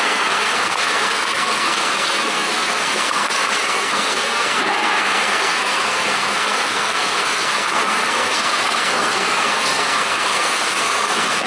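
Steady rushing of water in an indoor saltwater fishing pond, with a brief louder swell about four and a half seconds in and a short sharp sound near the end.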